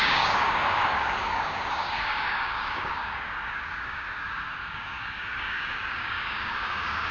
lipperscheid, E421, traffic
At the regional highway E421 on a Saturday evening. The sound of different kind of cars and a motorbike passing by in both directions of the street.
Lipperscheid, E421, Verkehr
Auf der Regionalstraße E421 an einem Samstagabend. Verschiedene Geräusche von Autos und ein Motorrad, die in beide Richtungen der Straße fahren.
Lipperscheid, E421, trafic
Sur la route régionale E421, un samedi soir. Différents bruits d’automobiles et une moto qui passent sur la route dans les deux sens.
Project - Klangraum Our - topographic field recordings, sound objects and social ambiences
Luxembourg, 3 August 2011